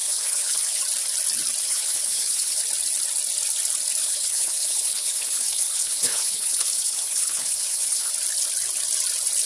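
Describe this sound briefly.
Steady hiss of water splashing and pattering onto the surface of a koi pond, with a few faint clicks.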